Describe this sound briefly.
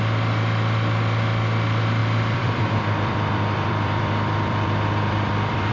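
GM 4-71 "Screaming Jimmy" two-stroke supercharged diesel running steadily with a low drone as it drives a big circular sawmill blade through cedar.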